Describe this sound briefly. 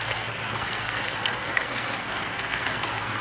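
Large-scale model train running on the layout track: a steady hum with faint scattered clicks.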